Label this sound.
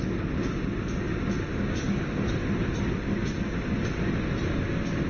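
diesel locomotive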